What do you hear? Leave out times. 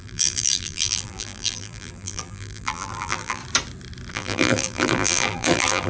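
Hand wrench turning the nut off a golf cart leaf spring's front shoulder bolt.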